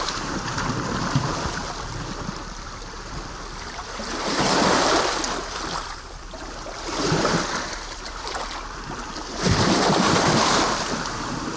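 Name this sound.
water lapping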